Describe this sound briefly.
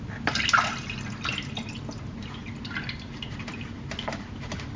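Liquid sauce being squeezed from a packet into a stainless steel pot.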